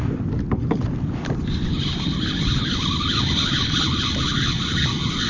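Shimano Sahara 3000HG spinning reel being cranked: a steady high whir starting about one and a half seconds in and stopping near the end with a few quick clicks. Wind on the microphone and water slapping the kayak run underneath.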